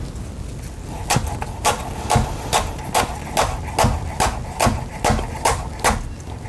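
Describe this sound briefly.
Chef's knife chopping young garlic greens on a wooden cutting board.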